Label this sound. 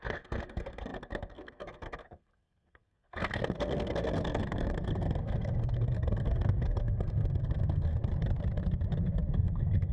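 churning water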